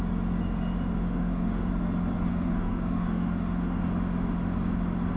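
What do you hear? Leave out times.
Tram running along its track, heard from inside the car: a steady low rumble with a constant hum.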